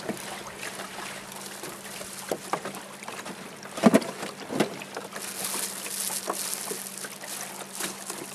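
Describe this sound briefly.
Lake water lapping against a small boat's hull.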